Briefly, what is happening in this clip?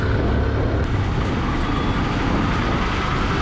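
Yamaha single-cylinder motorcycle engine running as the bike pulls away and rides on, with the revs rising several times as it accelerates through the gears.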